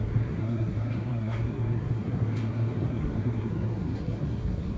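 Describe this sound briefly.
Steady low drone of an airliner's cabin in cruise: engine and airflow noise heard from a window seat, with a strong low hum.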